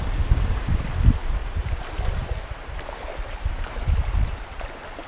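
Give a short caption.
Wind buffeting the microphone: a low, uneven rumble that swells and fades in gusts, over a light hiss, with a few faint clicks.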